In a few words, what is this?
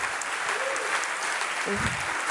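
applause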